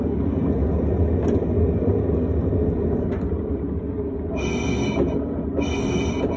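Electrolux LF10 Turbo Limpeza top-load washing machine running with a steady low rumble. About halfway in, a high squeal starts and repeats about once a second.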